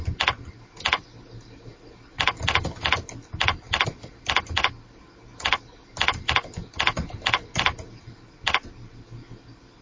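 Typing on a computer keyboard: irregular runs of keystroke clicks that stop near the end.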